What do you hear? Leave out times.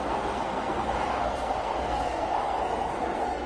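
Electric train passing through a station at speed with a steady rumble of wheels on rail.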